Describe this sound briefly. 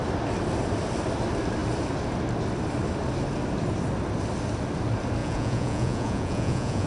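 Passing boat's engines running steadily over the rush of churned water: a constant rumble with no breaks.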